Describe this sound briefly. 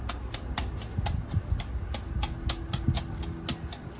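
Metal wire-mesh noodle basket clicking and rattling against the rim of a pot of boiling water as noodles are dunked, lifted and shaken.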